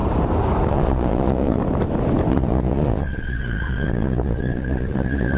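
SUV doing donuts on a dry lake bed: engine running hard and tyres sliding across the dirt, under a loud rushing noise. About three seconds in, the sound changes to a steady high whine over the engine.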